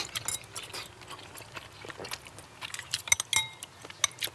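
Scattered small clicks and taps of cutlery, dishes and beer cans, with chewing and sipping, as people eat and drink at a table.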